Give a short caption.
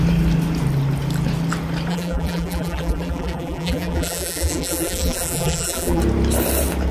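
Eating sounds: noodles being slurped and chewed, with a metal fork and spoon clinking sharply against a ceramic bowl a couple of times.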